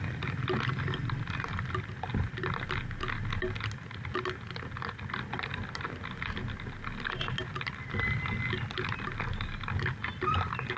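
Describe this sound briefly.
Raindrops striking close to the microphone, heard as a continuous stream of irregular, rapid ticks and taps.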